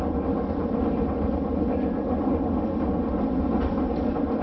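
Sakamoto Cable funicular car running downhill on its rails, heard from inside the car as a steady low rumble.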